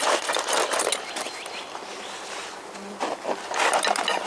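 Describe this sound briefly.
Wooden frame-saw parts and gear being handled on a fur mat: rustling and light clacking in two busy spells.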